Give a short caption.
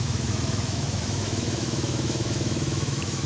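An engine running steadily at an even pitch.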